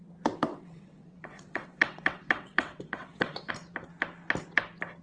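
Freshly mixed, sticky slime being squeezed and pressed by hand, giving a quick run of sharp clicks and pops, about four a second, from about a second in.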